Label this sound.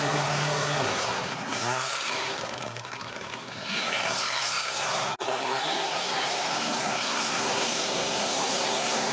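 engine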